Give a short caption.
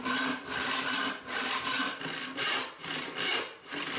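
Handsaw resawing a walnut board along its grain: long push-and-pull strokes rasping through the wood in a steady rhythm.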